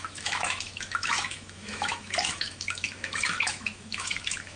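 Bathwater in a baby bath splashing and trickling in many small, irregular splashes as a hand swishes water over an infant's body.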